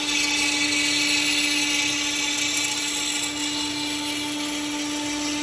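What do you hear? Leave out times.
CNC router spindle running with a steady high whine while machining a wooden board.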